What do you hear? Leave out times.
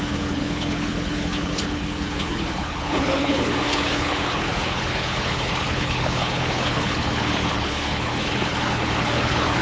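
Off-road 4x4's engine running steadily at low speed as it crawls down a rocky trail, with occasional clicks and knocks.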